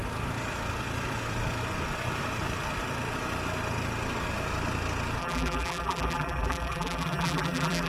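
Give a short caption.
Yamaha R125's single-cylinder four-stroke engine running while the motorcycle is ridden.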